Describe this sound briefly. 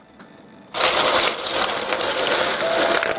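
Pieces of rough seam opal clicking and clattering against one another as fingers stir through a pile of them.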